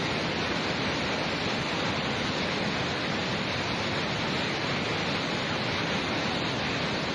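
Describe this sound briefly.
Monsoon floodwater of a river in spate rushing through rapids: a steady, unbroken rush of turbulent water.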